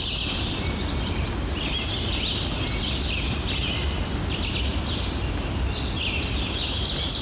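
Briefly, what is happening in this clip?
Woodland songbirds singing.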